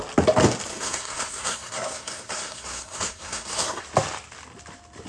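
Tissue paper and package wrapping crinkling and rustling as hands dig through a box, with a sharp knock at the start and another about four seconds in.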